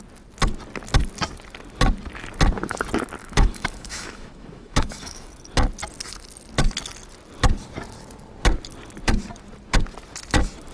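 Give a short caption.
Steel ice chisel chopping a fishing hole in lake ice: repeated sharp strikes with ice chips crunching and scattering.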